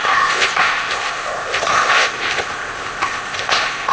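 Badminton rackets striking a shuttlecock in a fast doubles rally: about six sharp hits, the loudest about two seconds in, over steady background noise from the crowd.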